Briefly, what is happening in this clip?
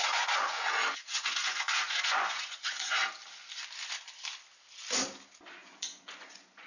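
Napa cabbage being handled for cooking: a plastic zipper bag crinkling and cabbage leaves rustling and tearing, along with kitchen handling clatter.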